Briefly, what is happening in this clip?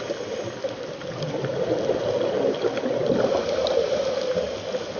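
Scuba diver's regulator exhaust.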